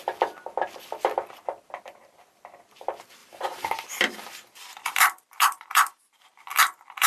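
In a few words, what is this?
staple gun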